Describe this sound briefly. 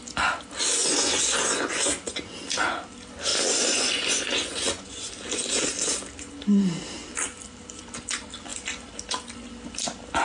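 Close-miked wet eating sounds from a sauce-braised duck leg held in the hands: many short lip smacks and chewing clicks, with several longer wet sucking and slurping stretches as meat and sauce are pulled off the bone.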